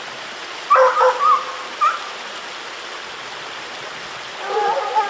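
Bear hounds bawling in the woods as they run a bear. There is one short bay about half a second in and a brief yelp shortly after, then several hounds sound together near the end, over a steady background rush.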